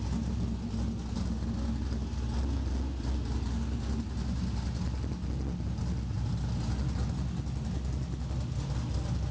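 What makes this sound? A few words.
car engine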